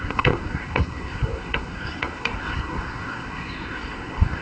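Waterbirds calling at a distance, a scatter of many short calls, with five sharp clicks in the first two and a half seconds.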